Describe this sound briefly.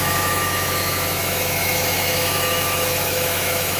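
Horizontal band resaw and its feed conveyor running under test, a steady loud machine hum with a strong low drone and several steady whining tones.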